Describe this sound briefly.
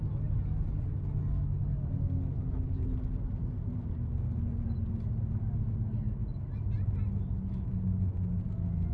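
Boeing 737-800 on its landing rollout, heard from the cabin over the wing: the loud jet and airflow noise eases off as the aircraft slows, and an engine tone falls steadily in pitch as the CFM56 engines wind down.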